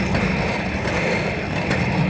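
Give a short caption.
Inline skate wheels rolling on an asphalt road: a steady rolling rumble and scrape.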